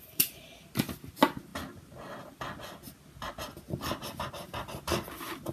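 The invisible-ink end of a spy pen scratching across paper as a message is written, in short, irregular strokes with a few sharper taps.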